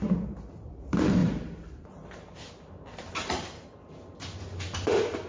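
Knobby rubber off-road tires on metal rims handled and set down on a tiled floor: a few dull thuds, the loudest about a second in and again near the end.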